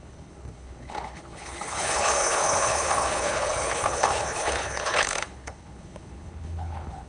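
Toy police patrol wagon truck rolling across a tile floor after a push, its plastic wheels and geared friction motor whirring and rattling. The sound builds quickly, fades gradually over about three seconds, then stops abruptly.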